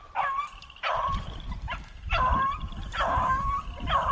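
Rabbit hounds baying on a rabbit's track, about five drawn-out calls roughly a second apart, with a low rumble underneath from about a second in.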